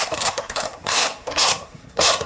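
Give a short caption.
Ratchet wrench clicking in short, repeated strokes as it tightens the two nuts on the cut-off saw's belt cover.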